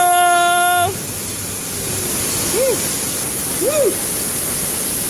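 Water rushing steadily down a water slide, with a long held yell on one steady pitch that cuts off about a second in, then two short rising-and-falling whoops.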